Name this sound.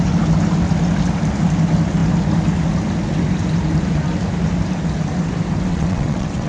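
fountain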